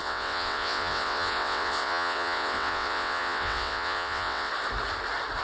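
Large audience applauding: dense, even clapping that starts suddenly and slowly dies down over the last few seconds.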